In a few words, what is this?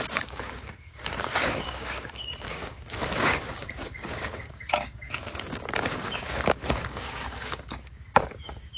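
paper bag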